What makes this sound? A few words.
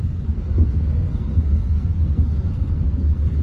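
car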